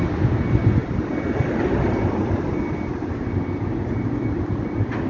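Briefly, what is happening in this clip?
Steady low rumble of road traffic and vehicle engines.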